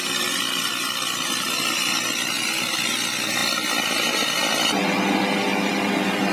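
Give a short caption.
Steady machine noise from the running SteamRay rotary engine and generator rig: a continuous high whine over hiss.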